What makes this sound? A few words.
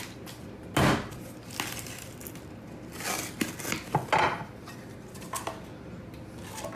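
biscuit dough tube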